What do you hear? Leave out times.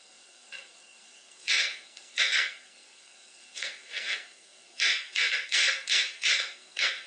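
Kitchen knife cutting peeled cucumber on a plastic cutting board.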